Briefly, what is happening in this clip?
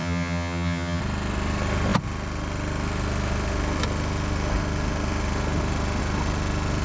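A small engine running steadily on a fishing boat.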